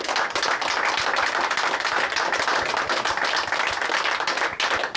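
Applause: a group of people clapping their hands, dense and irregular.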